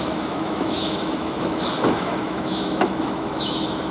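City-centre street ambience: a steady low hum over a background of traffic-like noise, with short high chirps roughly once a second and two sharp knocks, about two and three seconds in.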